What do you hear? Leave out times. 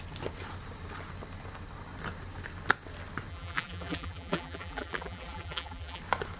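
Extra-long latex gloves being handled, rubbed and stretched, giving irregular crinkling and crackling with scattered sharp clicks, a few much louder than the rest.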